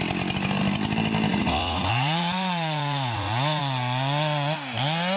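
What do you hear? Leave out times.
Large long-bar chainsaw cutting into the base of a huge tree trunk during felling. For long stretches the engine holds a steady full-throttle pitch in the cut.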